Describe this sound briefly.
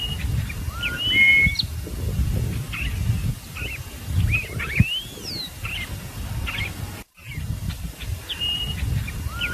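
Scarlet-headed blackbird (cardeal-do-banhado) singing.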